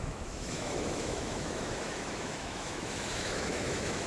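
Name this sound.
waves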